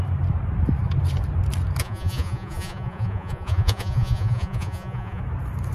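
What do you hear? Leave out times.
A paper seed packet of Seminole pumpkin seeds handled and shaken into a hand: light rustling and scattered small clicks over a steady low rumble.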